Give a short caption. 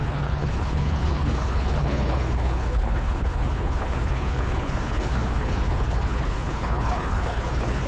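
Urban road traffic: a steady low rumble of cars passing along the street.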